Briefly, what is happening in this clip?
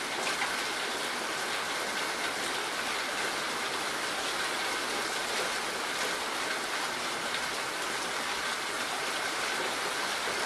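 Steady rain falling.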